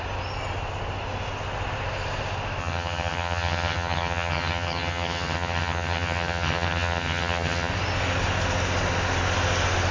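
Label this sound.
engine drone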